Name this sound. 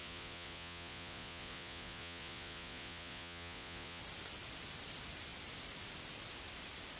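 insects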